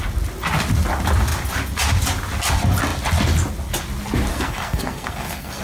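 Footsteps of a person walking across a carpeted landing: a series of irregular soft thuds, with the rub and knock of a handheld phone being carried.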